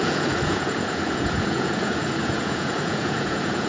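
Induction cooktop running: a faint, steady whirring hum.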